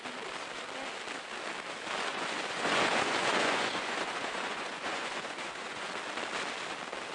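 Wooden runner sled sliding and scraping over packed snow, a noisy hiss that swells to its loudest about two and a half seconds in as the sled comes close and then fades as it slows to a stop.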